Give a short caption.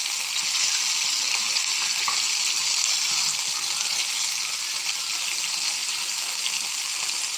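Battered chicken pieces deep-frying in hot oil in a kadai on a low flame, a steady even sizzle with fine crackling.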